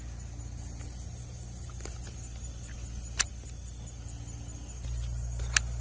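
Outdoor ambience: a steady low rumble with faint insects chirping high above it, and two sharp clicks, one about halfway through and one near the end. The rumble grows louder about four and a half seconds in.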